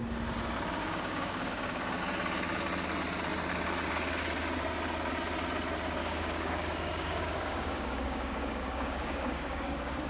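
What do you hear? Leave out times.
Boat engines running steadily.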